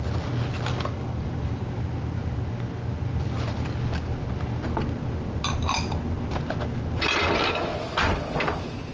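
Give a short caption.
Small glass bowls being unpacked from a cardboard box.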